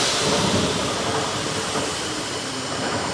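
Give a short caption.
Kempton's giant triple-expansion steam pumping engine running slowly.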